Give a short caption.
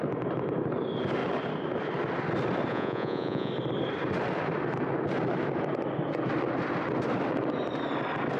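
Fireworks going off in a dense barrage: continuous crackling and bangs, with short whistles from rockets now and then.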